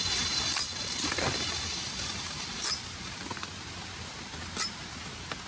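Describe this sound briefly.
Bolo knife chopping into a short piece of green bamboo.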